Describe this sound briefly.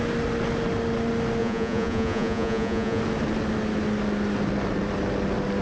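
Sportbike engine running at a steady cruise with wind rushing past, the engine note sinking slightly as the bike eases off.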